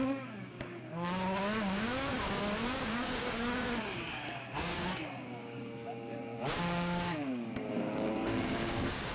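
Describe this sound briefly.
A 1/5-scale RC trophy truck's engine revving up and down as it is driven hard, the pitch rising and falling over and over.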